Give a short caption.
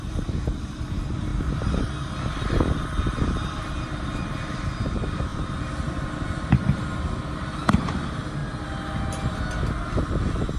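Outdoor airport apron noise.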